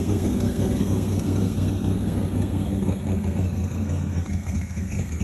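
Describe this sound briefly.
A car engine idling, a steady low-pitched running sound.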